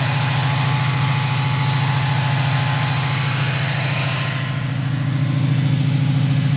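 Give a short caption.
GM Performance Parts 350 cubic-inch H.O. crate small-block V8 idling steadily, with no revs.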